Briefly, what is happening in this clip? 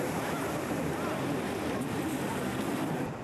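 Two-stroke jet ski (personal watercraft) engines racing on open water, their pitch rising and falling as the riders throttle through a buoy turn, over background voices.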